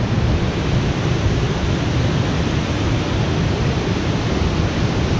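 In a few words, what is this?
waterfall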